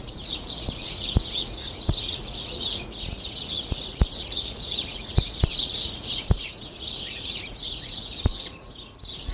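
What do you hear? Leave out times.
Continuous chorus of small garden birds chirping and twittering rapidly, with scattered light taps and clicks.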